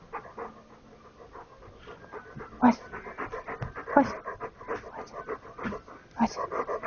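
Dog panting close to the microphone with its mouth open. The pants get louder after the first couple of seconds, with a few stronger breaths mixed in.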